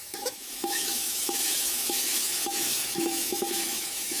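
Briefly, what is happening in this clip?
Metal spatula scraping and knocking against an aluminium pot, stirring curry masala that sizzles in hot oil.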